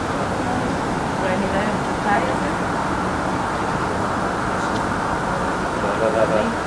Berlin: Vermessungspunkt Maybachufer / Bürknerstraße - Klangvermessung Kreuzkölln ::: 09.11.2012 ::: 02:27
Berlin, Germany, November 2012